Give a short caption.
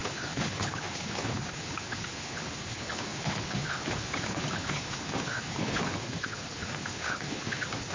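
Steady hiss with a patter of small clicks and ticks.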